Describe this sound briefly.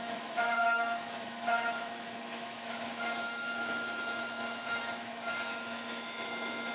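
A Brother TC-S2Dn-O CNC mill's spindle drives a three-flute carbide endmill through 6061 aluminium at high RPM. It makes a steady high-pitched cutting whine over the hiss of flood coolant spray.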